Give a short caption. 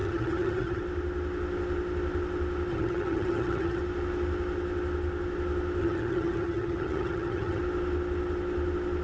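Gyroplane engine and propeller droning steadily in cruise flight, holding one pitch throughout, with a deep fluttering rumble underneath.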